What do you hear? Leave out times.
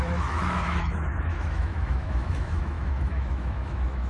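Steady low rumble of a moving car with road noise, heard from inside the vehicle.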